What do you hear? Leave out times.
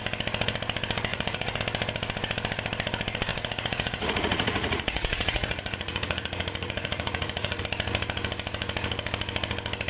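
The engine of a water pump feeding hoses in a hydraulic gold-mining pit, running steadily, with the hiss of water jets spraying onto mud and rock.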